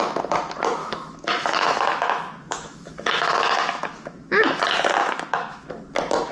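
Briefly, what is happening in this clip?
Plastic fidget toys being handled and worked.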